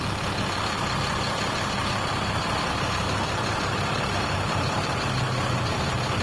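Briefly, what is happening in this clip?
Heavy truck's diesel engine idling steadily, with a low even hum.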